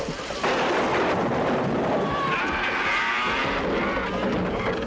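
Loud, rough rushing noise of a heavy truck being run off the road, jumping up sharply about half a second in, with a wavering high-pitched sound over it through the middle.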